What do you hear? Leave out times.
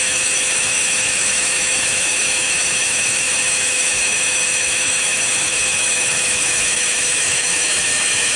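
Corded mini circular saw with a 24-tooth carbide blade running steadily while it cuts through a board fed by a weighted sled.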